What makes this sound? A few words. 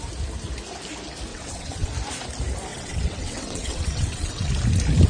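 fountain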